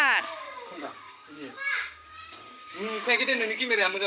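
High-pitched voices, like children's, talking and calling out. The loudest is a shout that slides down in pitch right at the start, with more voices chattering near the end.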